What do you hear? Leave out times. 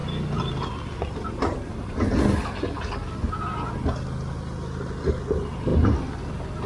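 ATV engine running steadily as the quad crawls down a rocky trail, with knocks and rattles from the machine jolting over rock.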